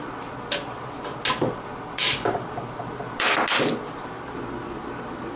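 A scattering of sharp clicks and knocks from tools and parts being handled at a workbench, bunched in the middle, with the loudest about two and three and a half seconds in.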